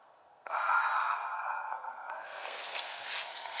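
A long, loud sighing exhale close to the microphone, starting suddenly about a second in, followed by wind rushing and buffeting on the microphone.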